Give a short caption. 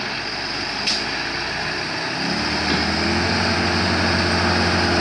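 Diesel engine of a Volkswagen truck pulling slowly, its revs rising and falling, and growing louder as it comes closer.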